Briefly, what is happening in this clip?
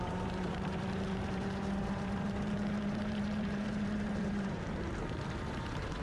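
125cc TaG two-stroke kart engine at high revs on board.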